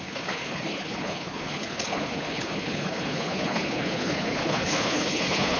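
Train noise on the rails: a freight container train rolls away, its wheels clicking over rail joints now and then, while an electric commuter train approaches. A hissing rush comes in about four and a half seconds in.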